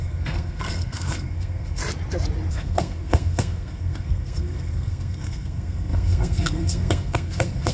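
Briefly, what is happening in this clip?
Boxing gloves hitting red focus mitts.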